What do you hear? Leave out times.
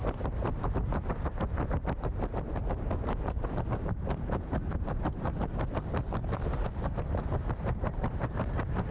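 Wind buffeting the helmet camera's microphone while descending under an open parachute.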